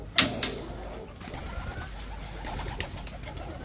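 Pigeons cooing in a low, continuous murmur, with a single sharp knock about half a second in.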